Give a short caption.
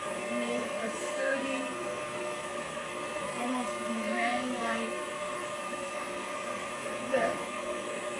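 Electric stand mixer whipping aquafaba on medium speed: a steady motor whine, with a few sharp clicks and a brief rattle from a spoon as powdered sugar is added.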